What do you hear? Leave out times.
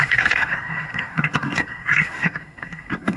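Wooden balls knocking against a wooden spoon, bowl and cups as they are scooped and dropped, in repeated sharp clacks.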